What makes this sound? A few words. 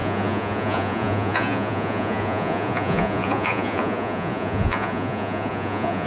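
cutlery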